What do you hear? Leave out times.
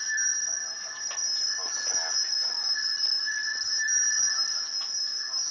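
Acoustic feedback between the iPod touch's speaker, which plays the GoPro's live audio, and the GoPro's microphone: a loud, steady, high-pitched whistle on two pitches.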